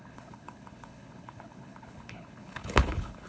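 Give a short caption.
Guinea pigs squeaking in a squabble.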